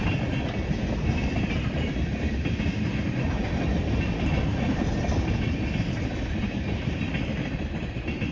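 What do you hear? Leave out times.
Freight train of tank cars rolling past close by: a steady loud rumble and clatter of steel wheels on rail.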